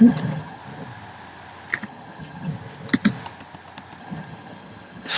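A few isolated computer keyboard keystrokes, about one and a half and two and a half seconds in, with near silence between them.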